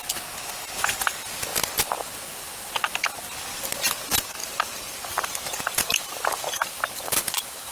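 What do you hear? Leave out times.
Scattered faint clicks and light taps at irregular times from hands handling a weathered wooden box made of old boards.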